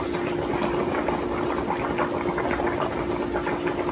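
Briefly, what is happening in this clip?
Pork steaks with onions and green peppers simmering on medium in a deep sauté pan, the juices bubbling and crackling as the meat cooks down, with small clicks of a spoon skimming grease off the sides. A steady low hum runs underneath.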